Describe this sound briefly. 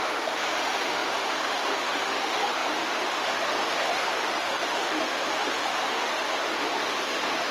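Shallow creek water running steadily over rocks in a riffle.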